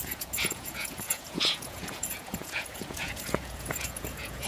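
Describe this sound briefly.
Small Maltese dogs on leashes giving several short, high whimpers.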